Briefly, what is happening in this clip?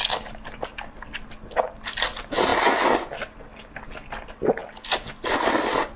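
Close-miked chewing and biting of soft braised beef tendon: wet mouth smacks and clicks.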